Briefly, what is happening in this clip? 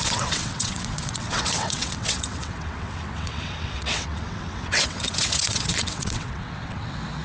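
Dog's metal collar tag and leash clip jingling in clusters as the dog digs and noses into a hole in dry grass and soil, with scratching in the leaf litter.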